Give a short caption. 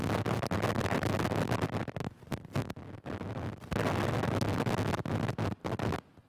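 Wind buffeting and crackling on the microphone of a moving motorcycle: irregular sharp pops.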